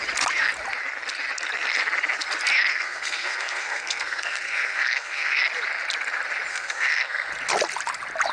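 Wetland ambience: frogs croaking in short calls at irregular intervals over a steady background hiss, with a few sharp clicks.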